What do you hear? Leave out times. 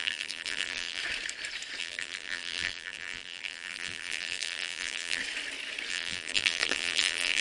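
Mountain bike tyres rolling over a loose gravel and stone track: a steady crunch with frequent rattling clicks from the bike.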